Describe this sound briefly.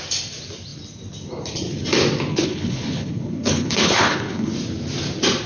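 Box cutter slicing through packing tape on a cardboard carton, in a series of short scraping strokes.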